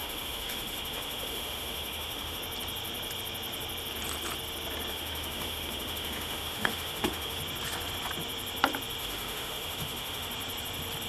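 Steady chirring of night insects such as crickets, with three short clicks in the second half.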